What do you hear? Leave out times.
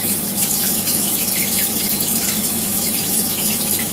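Reef aquarium water circulating, a steady soft trickling and bubbling with a low, steady hum beneath.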